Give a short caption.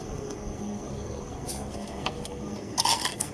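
Small kitchen knife shaving and cutting the fibrous husk of a tender green coconut.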